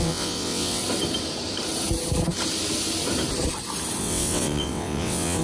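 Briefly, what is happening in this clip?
Automatic paper cup forming machine running: a steady hiss with scattered mechanical knocks and clunks.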